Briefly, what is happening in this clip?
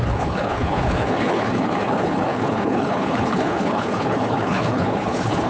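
Diesel engine of a vintage half-cab double-decker bus running as the bus pulls slowly past at close range, with people talking nearby.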